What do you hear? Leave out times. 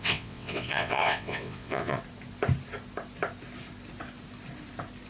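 Irregular clinks and light knocks of a small glass chopper jar and its lid being handled as pieces of cut chilli are dropped into it, some clinks ringing briefly.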